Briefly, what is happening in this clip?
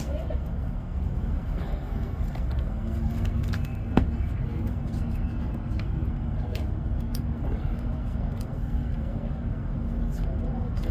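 Underfloor Cummins diesel engine of a Class 156 Super Sprinter idling while the unit stands at the platform, heard inside the passenger saloon as a steady low drone with a steady hum.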